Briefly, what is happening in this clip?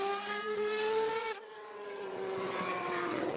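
Formula One race cars' high-revving engines running hard on a circuit. The pitch rises and falls again and again as the cars accelerate, shift gear and slow for corners.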